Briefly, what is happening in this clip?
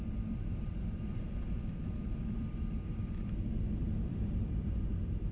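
Steady, low drone of a Boeing 737-900ER's CFM56-7B jet engines heard inside the passenger cabin.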